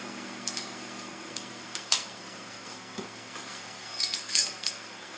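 Small clicks and light metallic clinks from handling the plastic shelf clips and steel posts of a wire shelving unit during assembly, with a quick run of ringing clinks near the end. A low steady hum underneath fades out about one and a half seconds in.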